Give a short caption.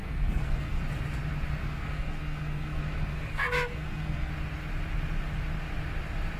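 A diesel bus engine runs steadily, heard from the driver's cabin.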